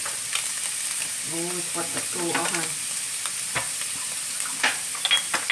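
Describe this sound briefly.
Fried rice with egg and meat sizzling steadily in a non-stick frying pan.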